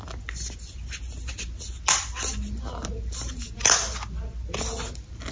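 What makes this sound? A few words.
spray bottle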